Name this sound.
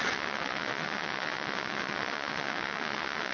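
floodwater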